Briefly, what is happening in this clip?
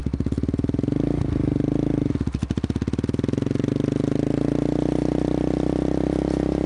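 Yamaha Warrior 350 ATV's single-cylinder four-stroke engine running under load while towing a snowboarder, mostly at a steady throttle.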